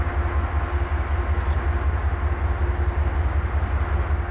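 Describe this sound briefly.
A slow-moving Metro-North push-pull train with a low diesel rumble underneath.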